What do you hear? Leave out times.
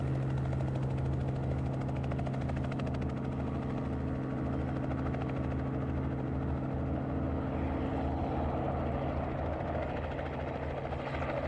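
Robinson R44 helicopter coming in to land, its two-blade main rotor beating over its six-cylinder Lycoming piston engine.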